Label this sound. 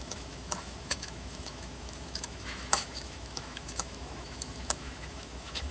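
handling noise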